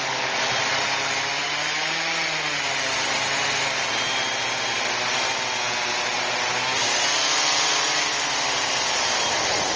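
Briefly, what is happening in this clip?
Motors and propellers of a small video blimp whirring, picked up by its onboard camera, the pitch rising and falling as the motor speed changes.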